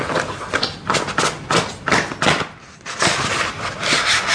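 Cardboard product box being handled and opened: a series of taps and small clicks of fingers on the box, then a rubbing scrape from about three seconds in as the inner tray slides out of its sleeve.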